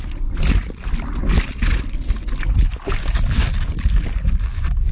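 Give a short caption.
Water balloons shifting, sloshing and knocking against a GoPro camera packed among them inside a Wubble ball: a dense run of knocks over a heavy rumble of handling noise.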